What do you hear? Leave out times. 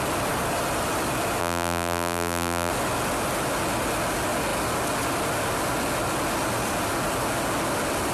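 Steady, loud roar of jet engines and rushing air inside a KC-135 Stratotanker in flight, with a faint steady hum under it.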